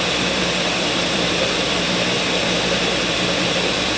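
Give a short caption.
Ninja countertop blender motor running steadily through a long blend. It is working a thick mix of frozen strawberries and greens with less liquid than usual, a load the owner says the blender was having trouble with.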